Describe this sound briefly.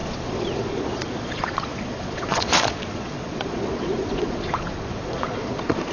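Plastic carrier bag full of fish rustling and crinkling faintly as it is held open.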